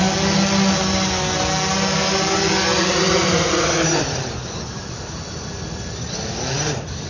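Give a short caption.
Yuneec Typhoon H hexacopter's six electric motors and propellers buzzing steadily in flight, with whining tones that waver slightly.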